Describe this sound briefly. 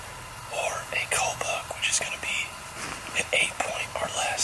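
A man whispering in short phrases with hissy consonants.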